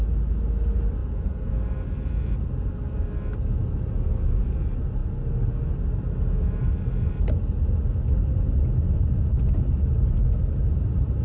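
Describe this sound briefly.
Car driving slowly, a steady low rumble of engine and road noise heard from inside the car, with a few faint clicks.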